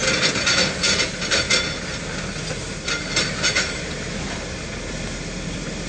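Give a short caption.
Excavator crushing a refrigerator with its claw. Engine running steadily under irregular crunching and scraping of sheet metal and knocks.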